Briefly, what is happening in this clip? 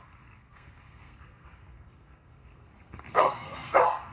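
A dog barking in short groups.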